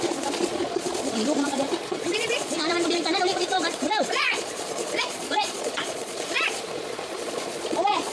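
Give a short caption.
Metal cooking pots and a wok being scrubbed and rinsed by hand in shallow river water, with occasional sharp clinks of metal, under people's voices.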